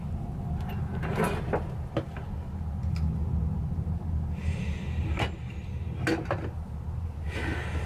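Handling clatter on a cluttered workbench: a few sharp knocks and clicks as a handheld work light is picked up and set down, with brief rustling twice, over a low steady hum.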